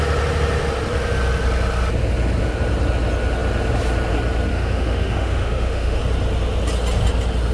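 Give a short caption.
Heavy diesel engine of earthmoving machinery running steadily under work.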